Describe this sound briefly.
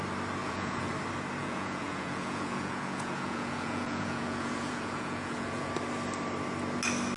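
Steady mechanical hum with a constant low tone in a kitchen.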